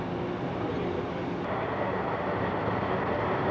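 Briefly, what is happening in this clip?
Steady rumble and rushing noise of a ship underway, with a faint low engine hum.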